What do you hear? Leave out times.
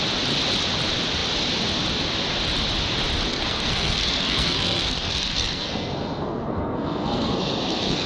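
Loud, steady rushing of class 4 creek whitewater at about 500 cfs, heard up close from a kayak running the rapids.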